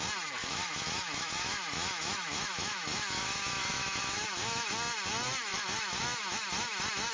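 Small petrol two-stroke engine of a radio-controlled model racing boat running out of the water, revved up and down over and over, its pitch rising and falling about twice a second.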